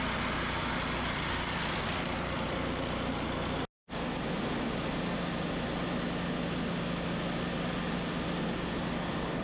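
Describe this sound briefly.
Steady engine drone with the rushing hiss of shelled corn as a Batco belt conveyor runs at full flow, unloading a grain bin into a trailer.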